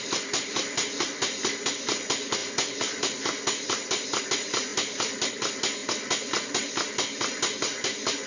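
Model Southworth (Weir-type) steam pump running on steam, with a quick, even beat of exhaust chuffs and valve clicks over a steady hiss of steam. The pump has just freed off and started stroking, and steam is leaking from the bottom gland of the steam cylinder.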